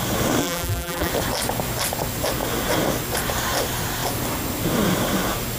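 Baby snoring faintly in sleep: one snoring breath at the start and another about five seconds in, with a run of small clicks in between.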